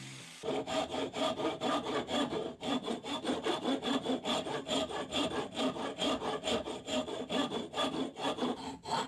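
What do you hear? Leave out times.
Hand tool working a wooden knife-handle blank held in a vise.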